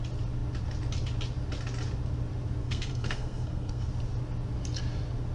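Computer keyboard keystrokes: scattered single key clicks and short runs of taps in small clusters, over a steady low hum.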